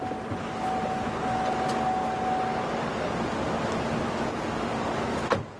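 Steady road and cabin noise inside a moving minivan, with a faint steady high tone that stops about halfway. Near the end comes a single sharp click, and the noise drops away after it.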